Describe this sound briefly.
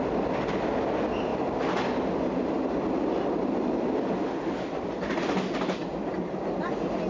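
Amtrak California Zephyr passenger train rolling along mountain track, heard from its last car: a steady rumble of wheels on rails.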